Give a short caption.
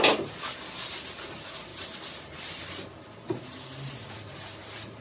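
Sped-up workbench handling sounds.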